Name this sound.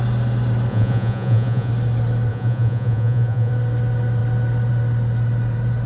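bulldozer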